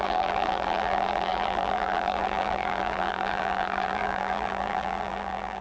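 A train running: a steady rushing rumble with a constant mid-pitched tone, fading out right at the end.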